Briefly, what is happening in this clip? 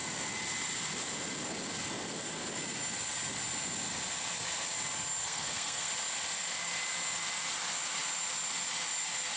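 Turbine engine and rotor of a radio-controlled Mi-24D Hind scale model helicopter in flight, a steady high-pitched turbine whine over rotor noise.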